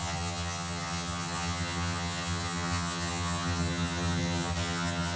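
Mini Wildcat radio-controlled boat running on a lake, a steady motor sound over low outdoor rumble. The sound drops out for an instant near the end.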